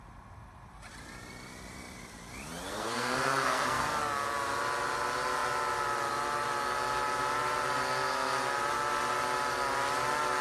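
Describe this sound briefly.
Goldtel bird-scaring quadcopter drone's electric motors and propellers spinning up.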